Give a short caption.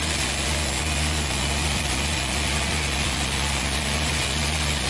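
Large band sawmill running while its blade cuts lengthwise through a big trembesi (rain tree) log: an even, unchanging low hum with a steady hiss over it.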